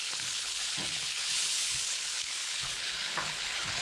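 Chopped napa cabbage sizzling steadily in hot oil in a wok, just added to fried pork, shallots, dried scallops and shrimp. A metal spatula stirs through it with a few light scrapes and knocks against the pan.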